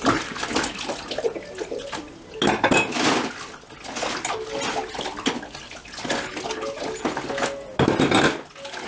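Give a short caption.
Dishes being washed by hand in a stainless steel sink: water sloshing and splashing as plates and mugs are scrubbed with a sponge. Ceramic plates and mugs knock and clink irregularly against each other and the steel as they are handled and set down.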